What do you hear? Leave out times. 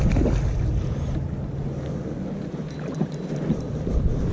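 Wind buffeting the microphone in a steady low rumble, over the running water of a small creek, with a few faint ticks.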